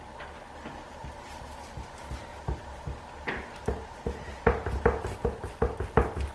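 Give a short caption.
Kitchen knife trimming fat from a raw brisket on a wooden cutting board.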